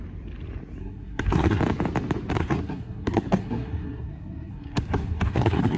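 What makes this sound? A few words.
fireworks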